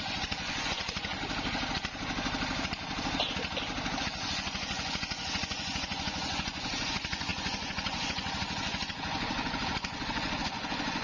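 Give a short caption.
Stationary diesel engine running steadily under load, belt-driving a homemade table circular saw that rips through waru (sea hibiscus) wood. The saw's cutting noise and the engine go on without a break.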